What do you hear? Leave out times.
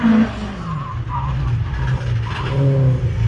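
Rally car on a tarmac sprint stage braking into a corner with tyres squealing.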